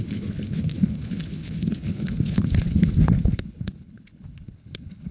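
Muffled underwater sound recorded through a camera housing: a low rumble of moving water with scattered sharp clicks. It drops away about three and a half seconds in and returns near the end.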